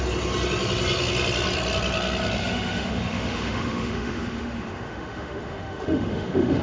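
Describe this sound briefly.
An engine passing close by.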